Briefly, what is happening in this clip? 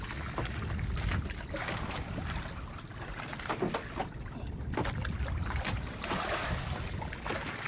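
Sea water sloshing against a drifting wooden outrigger boat's hull, with wind on the microphone, broken by scattered sharp knocks and clatters of gear being handled inside the wooden hull.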